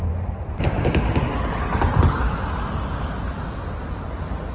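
Low wind rumble on the microphone, with a road vehicle passing: its noise comes in suddenly about a second in, peaks soon after and fades away over the next few seconds.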